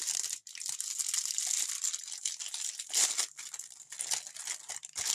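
Clear plastic bag crinkling and rustling as it is pulled open by hand, in dense irregular rustles for several seconds.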